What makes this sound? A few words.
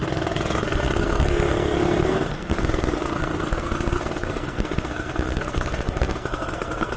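motorcycle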